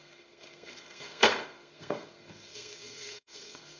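Handling noises on a granite kitchen countertop: a sharp knock about one and a half seconds in, a lighter knock shortly after, then faint rubbing as a hand wipes across the counter.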